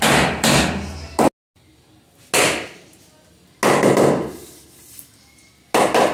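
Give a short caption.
Rubber mallet tapping ceramic wall tiles to bed them into the tile adhesive.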